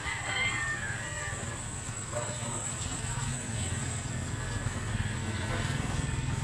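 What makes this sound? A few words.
rooster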